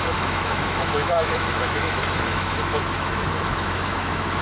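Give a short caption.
Steady outdoor background noise, a low hum with hiss.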